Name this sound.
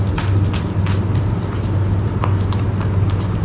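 tool pouch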